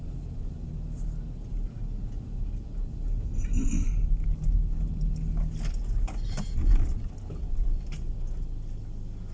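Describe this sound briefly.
Car engine and road rumble heard from inside the cabin as the car drives slowly, the engine note easing and picking up again.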